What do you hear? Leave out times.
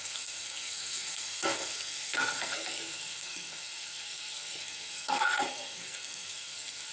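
Oil sizzling as fried potato cubes are scooped out of a non-stick kadai with a steel ladle.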